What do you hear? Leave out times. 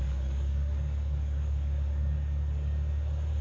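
Jeep Cherokee driving across sand, its engine and tyres making a steady low drone heard close up from the side of the vehicle.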